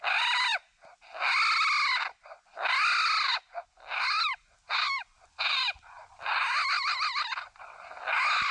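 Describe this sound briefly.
Adult raccoons fighting.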